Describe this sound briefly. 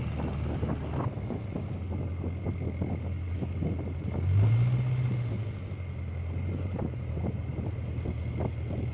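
Longtail boat engine running steadily while cruising, with water splashing and wind buffeting the microphone.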